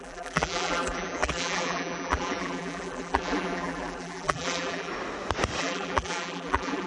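Shotguns firing on a driven pheasant shoot: a dozen or so sharp reports at irregular intervals, some nearer and louder, others fainter and farther off.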